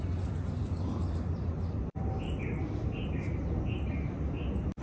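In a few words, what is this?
bird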